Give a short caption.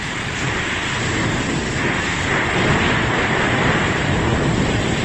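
Heavy rain and strong gusting wind of a tropical cyclone, a steady rush of noise with surging gusts buffeting the microphone.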